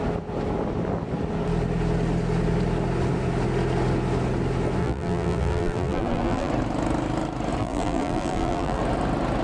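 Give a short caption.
Engine of a small river ferry running steadily.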